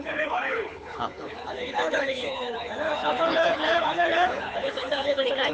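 Several people talking over one another at once: a dense babble of overlapping voices.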